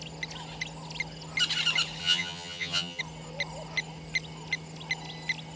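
A bird calling a steady run of short, high, evenly spaced notes, about two and a half a second, with a brief burst of busier high chattering about one and a half seconds in.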